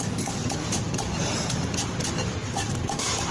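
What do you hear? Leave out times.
Cleaver chopping vegetables on a thick wooden chopping block.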